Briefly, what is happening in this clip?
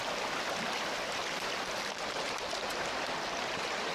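Steady rushing of a fast river's current.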